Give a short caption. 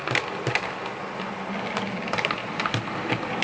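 OO gauge model train running on the layout: a low motor hum with many sharp clicks of wheels over rail joints and pointwork.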